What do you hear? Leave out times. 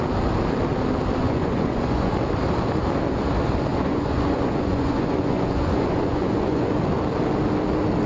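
HobbyZone Super Cub RC airplane's electric motor and propeller running steadily in flight, heard from a camera mounted on the plane over a loud, steady rush of noise.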